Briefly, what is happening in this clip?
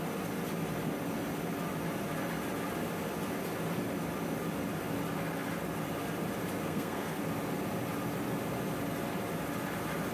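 Toilet paper cutting machine running, a loud steady mechanical noise.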